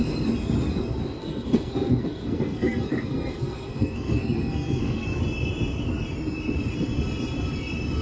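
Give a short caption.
An R62A New York subway car running on the rails, heard from inside the car as a loud, steady rumble.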